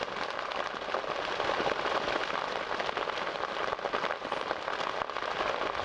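Open fire in dry grass, leaf litter and brush crackling, a dense, steady stream of rapid pops and snaps.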